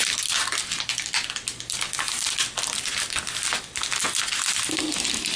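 Foil tape and Reflectix foil bubble insulation crinkling and crackling in quick, irregular crackles as the tape is folded over the strip's edge and pressed down by hand.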